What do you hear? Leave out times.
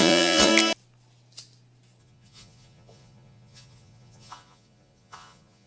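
Kitchen knife chopping raw green mango on a wooden cutting board.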